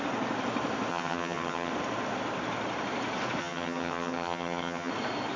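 Jet engines of a Boeing 787 (Rolls-Royce Trent 1000s) at takeoff thrust as the airliner accelerates down the runway and rotates, a steady roar.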